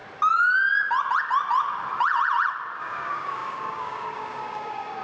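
Police motorcycle siren sounded in short bursts: a rising wail about half a second in, a run of quick yelping sweeps, then a slow falling tone as it winds down.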